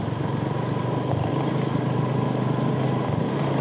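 Motorcycle engine running steadily at low revs while riding slowly in a low gear.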